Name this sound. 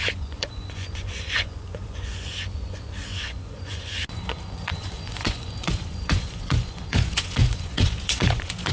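hatchet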